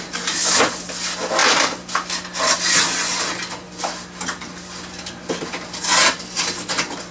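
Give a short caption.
A stiff sheet of vinyl flooring being bent and pushed into place by hand, rubbing and scraping against the floor and wall, with a few sharp knocks.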